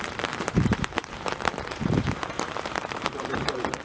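Rain pattering on a hard wet surface: many irregular sharp drop clicks over a steady hiss, with two short low thumps about one and two seconds in.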